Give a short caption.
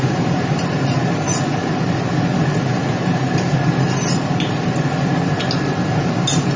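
Oil heating in a kadai on a gas stove, giving a few sharp crackles and pops over a steady low rumble.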